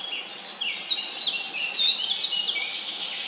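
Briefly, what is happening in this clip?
Woodland songbirds singing.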